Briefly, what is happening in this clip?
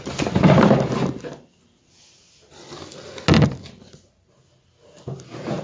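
Cardboard box and packing rustling.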